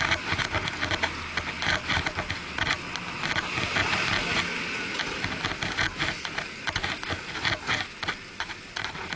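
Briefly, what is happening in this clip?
A bicycle riding fast along a city road, heard muffled through an action camera's waterproof housing: constant irregular rattling and clicking from road vibration over a steady rush of wind and traffic.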